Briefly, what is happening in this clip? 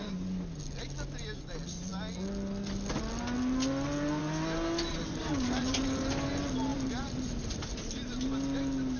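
Rally car engine heard from inside the cabin, revving hard and rising and falling in pitch with gear changes and lifts.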